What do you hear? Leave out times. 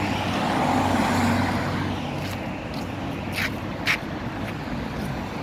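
Road traffic.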